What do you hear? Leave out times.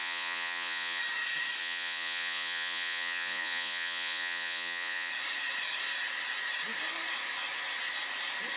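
Handheld hair dryer running continuously, a steady rush of air with a thin high whine from its motor, drying a baby goat's coat.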